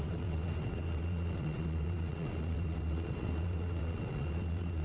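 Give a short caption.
Jet airliner cabin noise on final approach.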